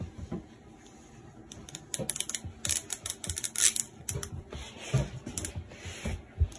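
A red printed wrapper being crinkled and peeled by hand off a small toy surprise capsule: a quick, irregular run of small crackles and rustles that starts about two seconds in.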